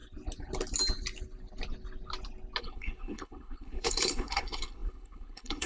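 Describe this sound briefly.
Soldering tools working on a laptop motherboard while corroded components are desoldered: small clicks and taps.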